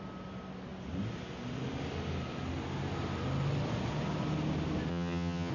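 A construction vehicle's reversing alarm beeping about once a second over a running engine, which revs up about half a second in and stays louder.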